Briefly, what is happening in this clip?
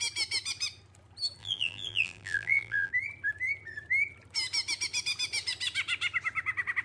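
Male greater green leafbird (cucak ijo) singing loudly: fast rattling trill phrases alternate with runs of short, sliding chirped whistles.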